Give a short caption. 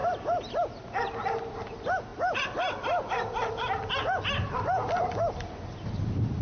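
Dogs barking and yipping in runs of short, quick calls, with brief pauses between the runs.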